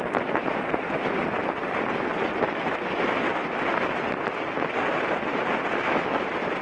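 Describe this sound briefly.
Steady wind rush on the microphone of a mountain bike in motion, with a constant fine rattle of tyres and bike over a rough trail.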